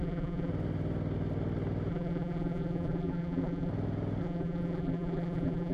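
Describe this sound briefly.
Motorcycle engine heard from the rider's seat.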